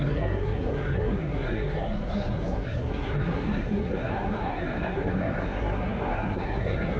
Silverstone Circuit, Towcester, UK - british motorcycle grand prix 2021 ... moto three ...
moto three qualifying two ... wellington straight ... olympus ls 14 integral mics ...
East Midlands, England, United Kingdom, 28 August